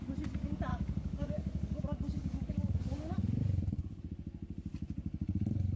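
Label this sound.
motorcycle engine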